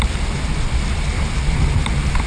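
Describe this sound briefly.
Low, steady wind rumble on a helmet-mounted camera's microphone.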